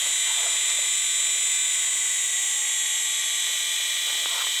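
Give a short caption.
Radio-controlled helicopter in flight.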